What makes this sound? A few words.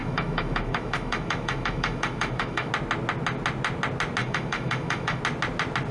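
mallet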